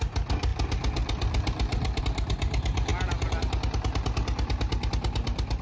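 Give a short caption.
Eicher 241 tractor's single-cylinder diesel engine running hard under heavy load with a fast, even exhaust beat, the tractor stuck in sand with its rear wheels spinning under an overloaded trailer.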